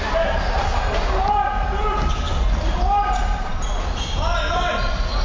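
A basketball being dribbled on an indoor court, with the steady hum of the arena and voices from the crowd and players.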